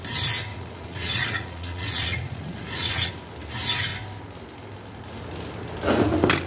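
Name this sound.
file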